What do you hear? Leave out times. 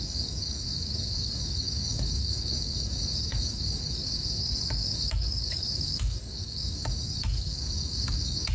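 A large knife chopping and cutting a small stick against a wooden log.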